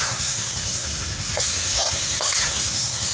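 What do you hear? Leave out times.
Duck and vegetables sizzling steadily in a hot metal wok.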